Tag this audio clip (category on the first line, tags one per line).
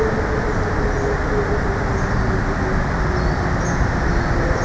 Soundscapes > Nature
modified-soundscape
field-recording
raspberry-pi
Dendrophone
data-to-sound
soundscape
sound-installation
artistic-intervention
nature
weather-data
phenological-recording
alice-holt-forest